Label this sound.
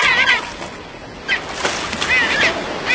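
animal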